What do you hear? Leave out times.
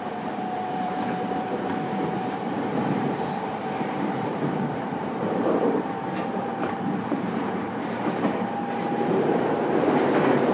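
JR East E231-series electric train heard from inside its motor car.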